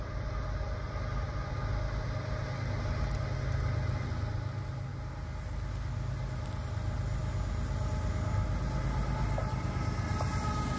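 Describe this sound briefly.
Diesel-electric freight locomotives, led by a GE ES44AC, running under power as the train approaches, a heavy low engine rumble growing steadily louder as it nears.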